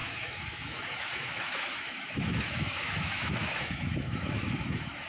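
Tropical-storm wind and heavy rain: a steady rushing noise that swells in a gust about two-thirds of the way through. From a little before halfway, wind buffets the microphone with a low rumbling.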